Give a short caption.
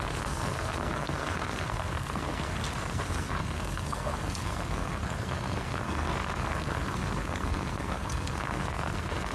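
Rain falling steadily on shallow floodwater and mud: an even hiss peppered with many small drop ticks.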